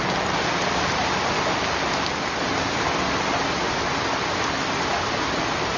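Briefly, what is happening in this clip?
Steady heavy rain falling.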